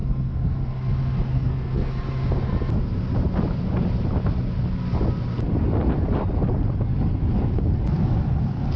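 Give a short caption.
Speedboat engine running at a steady hum under wind buffeting the microphone.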